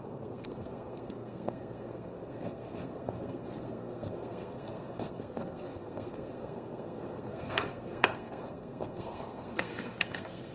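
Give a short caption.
Pencil drawing on paper: short scratchy strokes.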